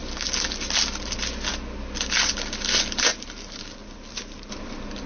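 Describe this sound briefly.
Shiny foil wrapper of a Score football card pack being torn open and crinkled.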